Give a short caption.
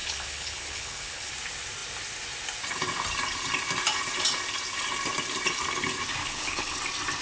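Food frying in a nonstick pan with a steady sizzle.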